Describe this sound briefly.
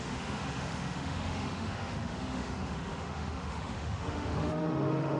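City buses and cars driving past on a busy road.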